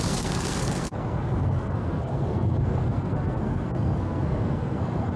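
Road noise inside a moving car. For about the first second a bright hiss of tyres on a wet highway, then a sudden cut to a duller, steady low rumble of tyres and engine.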